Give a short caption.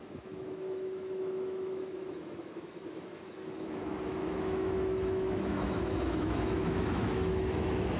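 EF81 electric locomotive hauling E231 series commuter cars rolling in along the platform and passing close.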